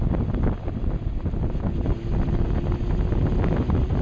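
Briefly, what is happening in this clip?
Wind buffeting the microphone of a camera mounted on a moving motorcycle: a loud, rough, continuous rumble at road speed.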